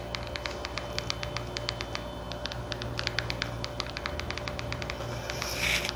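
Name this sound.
clicking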